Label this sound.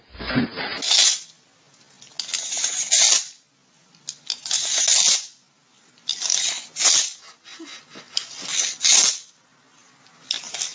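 cat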